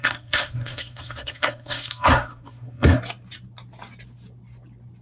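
Deck of angel oracle cards being shuffled by hand: a run of quick light card clicks, then two sharper snaps of a card less than a second apart.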